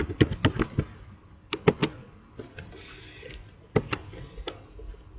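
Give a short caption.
Computer keyboard keys clacking in irregular bursts of typing, with short pauses between the bursts.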